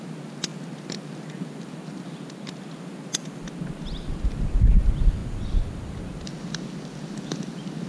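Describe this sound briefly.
Small wood fire crackling with sparse, sharp pops under fish grilling on a stick rack.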